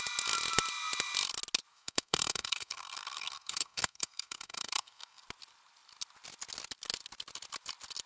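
Chef's knife chopping on a plastic cutting board in quick, uneven taps as garlic is diced. From about five seconds in the taps grow sparser and fainter as raw chicken is sliced.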